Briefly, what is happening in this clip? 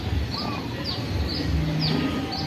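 Birds calling.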